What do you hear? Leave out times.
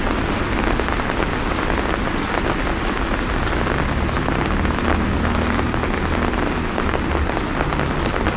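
Steady rain falling: an even hiss with many small, sharp ticks of individual drops.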